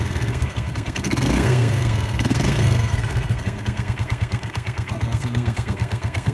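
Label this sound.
motorcycle engine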